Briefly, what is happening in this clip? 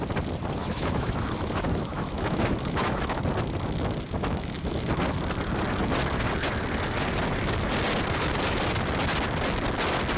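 Loud, steady wind rush on the microphone of a camera riding on a moving bike, with road and vehicle noise beneath it.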